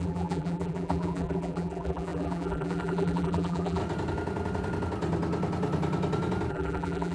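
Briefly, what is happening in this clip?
CNY E900 embroidery machine's needle mechanism running at stitching speed.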